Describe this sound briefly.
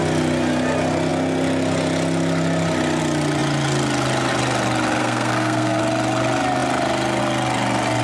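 Lifted mud truck's engine running hard under load as the truck pushes through deep mud on tractor tyres.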